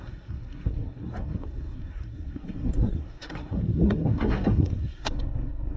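Rustling and rumbling movement as someone walks to a Toyota HiAce van and climbs into the driver's seat, then the door shuts with a sharp clunk a little after five seconds in. After the clunk a steady low hum of the van inside the cab is heard.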